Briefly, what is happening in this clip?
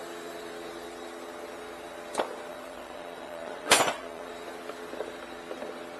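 A steady machine hum with several pitches layered together runs throughout.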